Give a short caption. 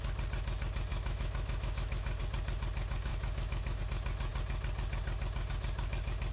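Old Massey Ferguson backhoe's engine running steadily at an even idle, shortly after a cold start.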